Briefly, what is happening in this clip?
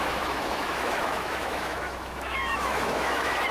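Ocean surf washing in a steady rising and falling hiss.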